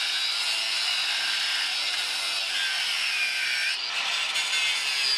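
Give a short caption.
Electric angle grinder grinding down a motorcycle kickstand, taking a little metal off so the lowered bike leans further over on its stand.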